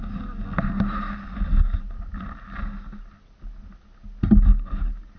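Honda CRF80F dirt bike's small four-stroke single idling with a steady low note, under wind and handling noise on a helmet-mounted microphone. A brief loud burst comes about four seconds in.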